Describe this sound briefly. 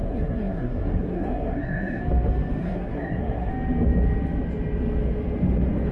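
Alstom Citadis tram running on its rails: a steady rumble of wheels on track with scattered clicks.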